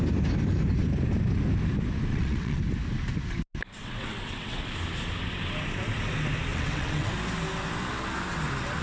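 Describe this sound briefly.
Road and wind noise of a car driving at motorway speed.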